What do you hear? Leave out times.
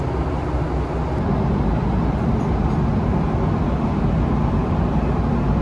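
Steady cabin noise of a Boeing 777-300ER in flight: an even rush of airflow over a low engine drone.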